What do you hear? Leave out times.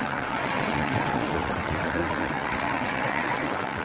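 Wind buffeting a phone microphone: a steady rushing hiss with a choppy low rumble.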